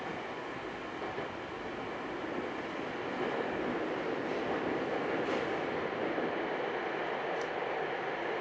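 Running noise inside a Tokyu 5050 series commuter car in a subway tunnel: a steady rumble and rush of wheels and motors that grows louder about three and a half seconds in.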